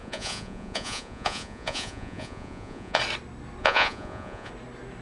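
Spatula tapping and scraping on a glass plate as it works a heap of dry pigment powder. A run of short clicks comes about twice a second, then two longer, louder scrapes a little past two and a half and three and a half seconds in.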